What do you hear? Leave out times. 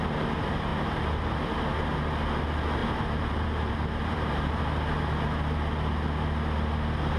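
Cessna 152's Lycoming O-235 four-cylinder engine and propeller droning steadily in cruise, heard from inside the cabin.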